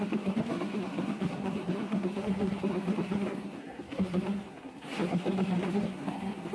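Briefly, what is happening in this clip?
16 hp Russell steam traction engine working under way, its exhaust chuffing in rapid beats.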